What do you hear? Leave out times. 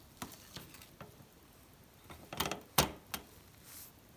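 Light metallic clicks and taps of small screws and painted sheet-metal parts being handled and fitted together on a tin toy truck.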